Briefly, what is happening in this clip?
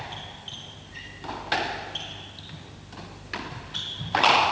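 Squash rally.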